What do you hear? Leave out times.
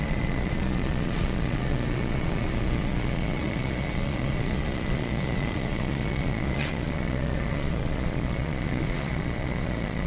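Inclined bag-loading belt conveyor running.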